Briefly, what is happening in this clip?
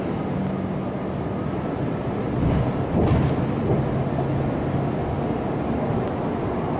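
Inside a moving city bus: steady engine and road noise with a low hum, broken by three brief thumps.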